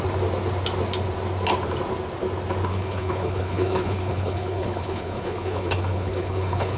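A pot of soup with black-eyed beans and peanuts at a rolling boil, bubbling with scattered small pops and ticks over a steady low hum.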